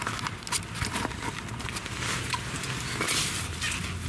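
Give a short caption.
Irregular small clicks, taps and rustles of ice-fishing tackle being handled while a fish is brought in, with a few sharper knocks, over a faint low hum.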